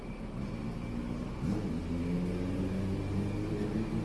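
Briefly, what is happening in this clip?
Street traffic at a junction heard from the upper deck of a Hong Kong double-decker tram.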